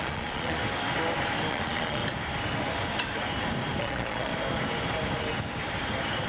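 Steady fireground din: a heavy engine running in a continuous low rumble with a faint steady whine, and indistinct voices underneath.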